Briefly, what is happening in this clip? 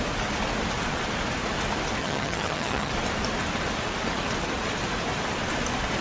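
Gentle rain falling steadily, an even hiss of many drops with no thunder.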